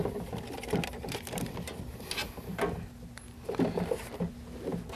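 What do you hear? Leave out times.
Irregular clicks and knocks of hard plastic being handled as the SMART Board pen tray is slid back into place and fiddled with, over a faint steady low hum.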